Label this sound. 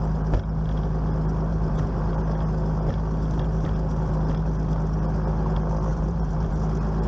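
aircraft engine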